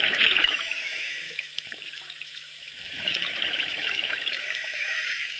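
Bubbling of a scuba diver's exhaled air underwater, coming in two bursts about three seconds apart.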